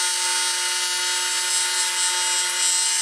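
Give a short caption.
TIG welding arc on an aluminium cylinder head, burning steadily with a constant buzz over a high hiss as cracks in a combustion chamber are welded up.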